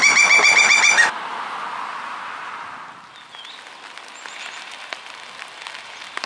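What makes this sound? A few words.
woodpecker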